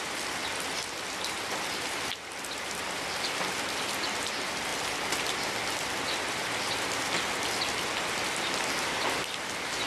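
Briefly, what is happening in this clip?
Steady heavy rain.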